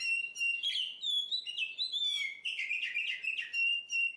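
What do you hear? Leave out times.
Oriental magpie-robin (kacer) singing: three long, loud bouts of rapid, varied whistled phrases, with softer scattered notes in the gaps between them.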